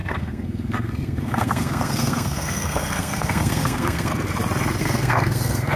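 Small electric ATV driven by a car alternator converted into a motor, running with a low steady hum while its tyres crunch over gravel, with a few sharp ticks from stones.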